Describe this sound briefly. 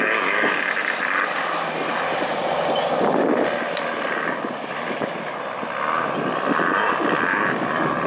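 Off-road race car approaching and passing at speed, its engine pitch rising and falling quickly as the throttle works over whoops.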